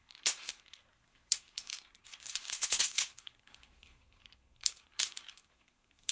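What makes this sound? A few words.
chain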